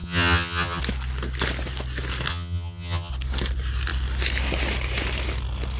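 Plastic bag and paper crinkling and rustling irregularly as they are handled and wiped against a wheelchair's push rim.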